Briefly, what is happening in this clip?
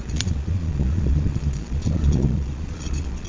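Metal chain fish stringer and its snap clips jangling and clinking in several bursts as fish on it are handled, over a steady low rumble.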